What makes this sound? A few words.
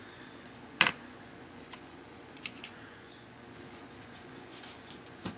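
clicks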